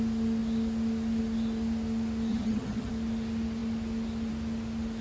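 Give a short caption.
A single low ringing tone held steady and slowly fading, with a fainter wavering overtone above it.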